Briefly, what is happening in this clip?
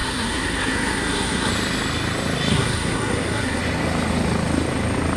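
Eurocopter EC135 T2+ helicopter's twin turbines and rotor running at lift-off power as it lifts off and climbs away overhead.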